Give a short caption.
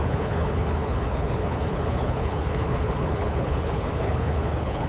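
Outdoor bird calls over a steady low rumble.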